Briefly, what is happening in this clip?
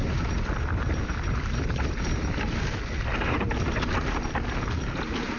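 A mountain bike rattling down a rocky, overgrown singletrack, with wind rushing over the camera microphone and brush scraping past the bars.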